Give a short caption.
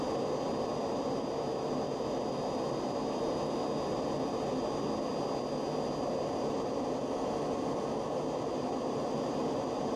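Homemade 3D-printed model gas turbine (jet engine) running steadily: a loud, even rush of noise with a thin, high whine held steady over it.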